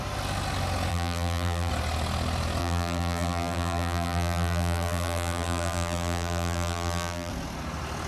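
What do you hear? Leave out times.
Diesel engines of a Swaraj 744 FE tractor hauling a loaded trolley and a JCB 3DX backhoe loader working beside it, running steadily under load.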